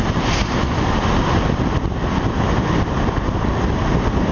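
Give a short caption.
Car driving at road speed: a steady, loud rush of road and wind noise, heaviest in the low end.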